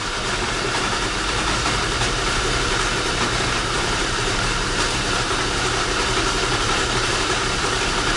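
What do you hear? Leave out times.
A 1959 Singer Spartan sewing machine on a replacement motor runs fast under its foot pedal.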